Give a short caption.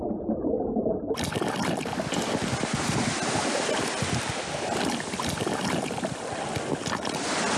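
Sea water splashing and washing.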